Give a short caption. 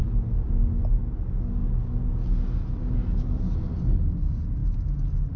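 BMW iX xDrive50 electric SUV driving, with a steady rumble of tyres on the road.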